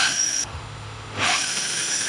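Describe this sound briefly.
Milwaukee corded rotary hammer in hammer-and-drill mode, boring a 1-inch masonry bit through a concrete foundation wall: a steady, loud motor whine with hammering.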